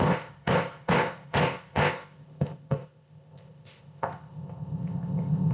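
Five sharp hammer blows on a Lee Loader die, about two a second, crimping a rifle case mouth onto its bullet, followed by a few fainter knocks.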